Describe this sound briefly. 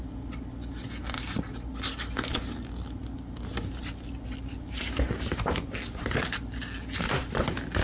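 Paper rustling as a printed quick start guide is handled and its pages are turned by hand.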